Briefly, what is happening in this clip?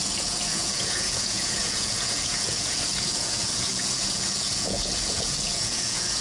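Kitchen tap running steadily onto a fish being rinsed by hand in a stainless steel sink.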